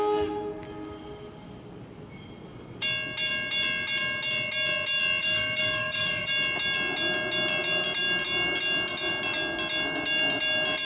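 A train horn gives one short blast, then a Western Cullen Hayes mechanical crossing bell starts up with rapid, even strikes, about three a second, for roughly nine seconds as the gates lower, and stops near the end with a brief ring-out.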